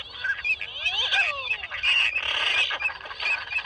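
A large flock of birds flying overhead in long V-shaped skeins, many calling at once. Short calls repeat over and over, mixed with longer calls that slide down in pitch.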